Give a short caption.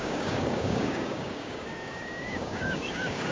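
Ocean waves and wind: a steady rushing wash of surf.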